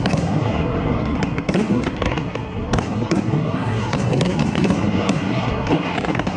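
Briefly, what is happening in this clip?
Fireworks display: a continuous low rumble of bursts, dotted throughout with many sharp cracks.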